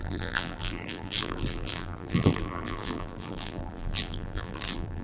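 Trading cards being flicked and slid against one another while being sorted through by hand, a string of short papery flicks and rustles, with a soft knock about halfway through.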